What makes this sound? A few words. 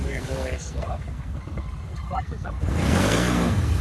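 ATV engine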